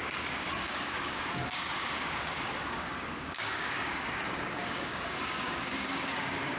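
Ice hockey rink ambience: a steady arena hum with faint voices, and two sharp cracks from play on the ice, about one and a half and three and a half seconds in.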